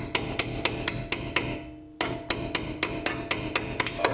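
Hammer tapping a tight pad-retaining pin into the front four-piston brake caliper of a Chevy Colorado, metal on metal, about four light strikes a second with a short break just under two seconds in.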